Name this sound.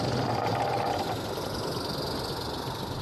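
steam locomotive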